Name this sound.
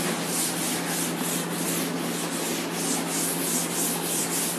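chalkboard eraser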